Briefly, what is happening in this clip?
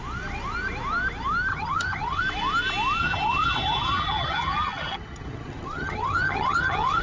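Ambulance siren on a fast yelp.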